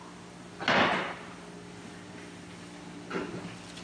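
Equipment handled on a pastry work table: one sharp knock about a second in that rings briefly, then a softer knock near the end.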